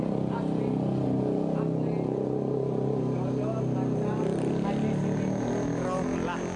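Street traffic of motorcycles and cars running close by, a steady loud engine drone. A thin high whine joins about halfway through.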